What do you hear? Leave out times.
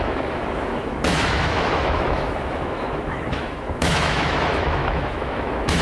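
Aerial fireworks shells bursting overhead in a daytime display.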